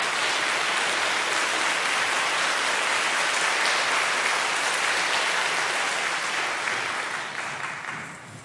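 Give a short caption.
Audience applause.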